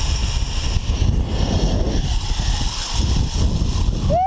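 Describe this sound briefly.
Wind rushing over a rider-mounted camera's microphone during a zipline ride: a steady roar with heavy low rumble.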